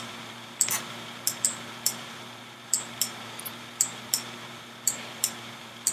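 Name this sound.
stylus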